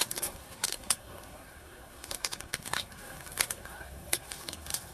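Thin plastic wrapper of an Umaibo corn puff stick crinkling as it is handled and cut open with scissors, in faint scattered crackles and clicks.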